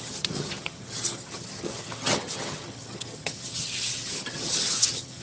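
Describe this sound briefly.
Hands rubbing and pressing over bare feet during a reflexology massage: soft swishing of skin on skin in uneven strokes that rise and fall.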